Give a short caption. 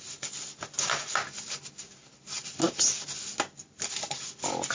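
Folded cardstock being handled: scattered light rustles, taps and scrapes of paper as the flaps of a small paper box are tucked in and pressed down.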